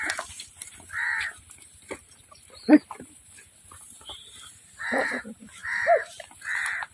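Short, harsh animal calls repeating at intervals, three in quick succession near the end, with one sharper, louder call about two and a half seconds in.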